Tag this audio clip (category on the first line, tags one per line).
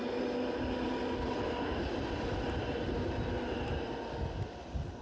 Soundscapes > Urban
vehicle
tampere
tram